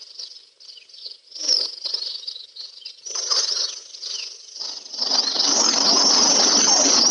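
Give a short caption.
Many small birds chirping.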